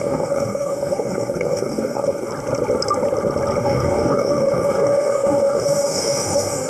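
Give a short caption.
Underwater ambience of a scuba dive.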